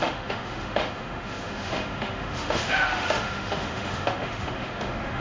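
Electric commuter train running on the rails, heard from inside the car: a steady rumble with rail-joint clicks about every half second, and a brief high squeal about two and a half seconds in.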